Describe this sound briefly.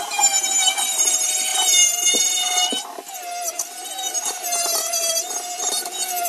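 A small high-speed electric tool motor whining, its pitch wavering and dipping briefly as it is pressed into work and recovering between passes.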